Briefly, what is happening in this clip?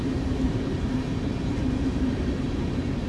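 Freight train rolling past.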